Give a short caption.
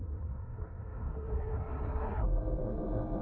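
Nissan Armada's 5.6-litre V8 SUV driving toward the microphone on a rough dirt track. Engine and tyre noise grow steadily louder as it approaches.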